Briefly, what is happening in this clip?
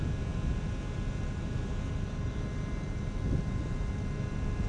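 Steady drone of heavy offshore machinery: a low rumble with several constant whining tones held over it throughout.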